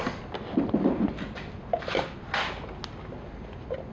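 Light clicks and knocks of espresso gear being handled, as the portafilter is taken off the espresso machine and brought to the grinder, with a couple of brief swishes about two seconds in.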